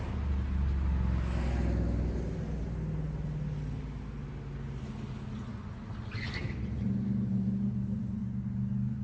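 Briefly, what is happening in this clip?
Low rumble of a large engine running steadily, its pitch drifting slowly up and down.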